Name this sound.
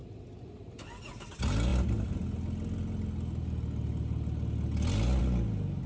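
car engine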